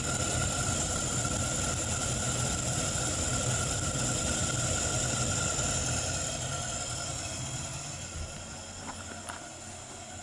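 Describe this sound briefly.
Ten-year-old bathroom ceiling ventilation fan running with a steady high whine over a low rattling rumble: the abnormal noise that has come back in this aging unit.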